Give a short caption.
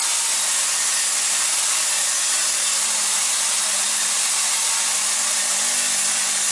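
Table saw running loud and steady, an even whirring hiss, as 19 mm marine plywood panels are cut on it.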